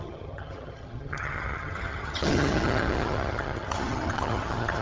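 Table tennis ball clicking sharply off the bats and table during a rally, a tick every half second or so, with a louder thump about halfway through and the hall's echo behind.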